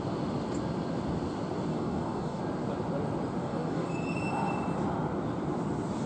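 Running noise of a Tobu 70090 series commuter train heard from inside the passenger car: a steady rumble of wheels on rail, with a brief high squeal of the wheels about three and a half seconds in.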